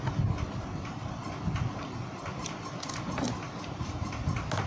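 Light clicks and taps from a small plastic mobile phone being handled as a SIM card is fitted into it, with a few sharper clicks about three seconds in and again near the end.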